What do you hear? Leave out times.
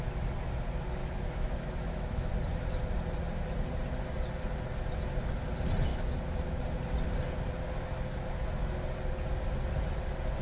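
Interior sound of a 2005 Scania OmniCity CN94UB single-deck bus under way: a steady low drone of engine and drivetrain with a steady whine.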